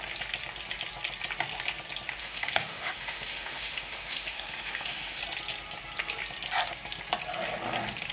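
Thick béchamel sauce of butter, flour and milk being stirred in a hot frying pan. The spoon scrapes through it while the sauce crackles with many small pops, and the stirring gets louder about three-quarters of the way through.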